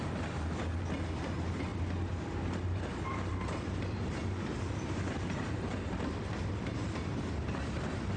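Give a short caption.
Freight train passing close by.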